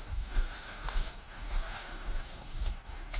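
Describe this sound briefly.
Steady high-pitched chorus of insects, with a low rumble underneath and a few faint clicks.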